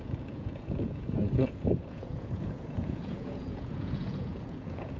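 Wind buffeting the microphone while cycling: an uneven low rumble, with a few stronger gusts about one and a half to two seconds in.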